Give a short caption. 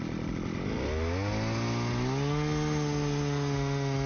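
Eskimo gas-powered ice auger engine running rough and low.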